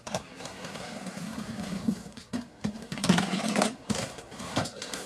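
Box cutter slicing along the packing tape of a cardboard shipping box: a scratchy, ratcheting scrape with a few sharp clicks.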